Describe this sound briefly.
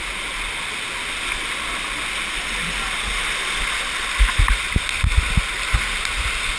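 Canyon stream water rushing over rock close to the microphone.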